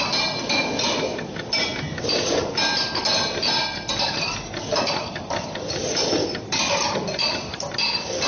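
Cutlery and glassware clinking against plates and glasses at a meal: a steady run of small clinks, several a second, each with a brief ring.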